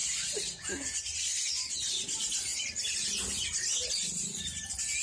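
Many small caged birds chirping and twittering at once, a dense high-pitched chatter that goes on without a break.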